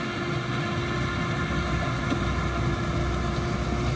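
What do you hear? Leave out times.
Diesel engines of a Claas Jaguar 960 forage harvester and a Fendt Vario 828 tractor pulling a silage trailer, running steadily under load while chopping maize.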